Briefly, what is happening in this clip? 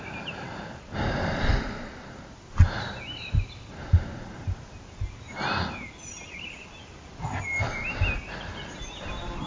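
Slow, deep breaths drawn in and let out.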